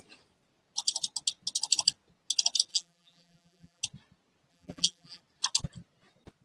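Computer keyboard typing: quick runs of key clicks in the first few seconds, then scattered single clicks.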